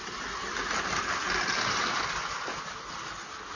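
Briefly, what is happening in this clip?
Two battery-powered Tomy Plarail toy trains running together on plastic track.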